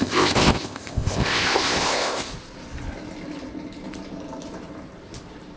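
Rustling of a plastic bag and handling of packed decor items, with a dense hissy rustle lasting about a second, starting just over a second in, then quieter handling noise.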